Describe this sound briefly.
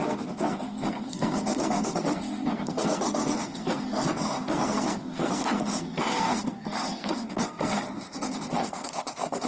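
Pen scratching on paper in many quick, short strokes as a drawing is sketched.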